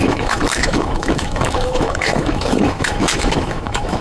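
Crisp fried panipuri (fuchka) shells being cracked open and bitten, with irregular crunching and wet chewing from two eaters.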